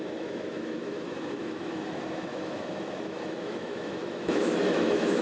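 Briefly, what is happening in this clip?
Steady drone of a hobby spray booth's extraction fan.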